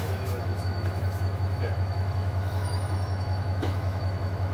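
Diesel locomotive's engine idling close by: a steady, low, rapidly pulsing throb, with a few faint clicks over it.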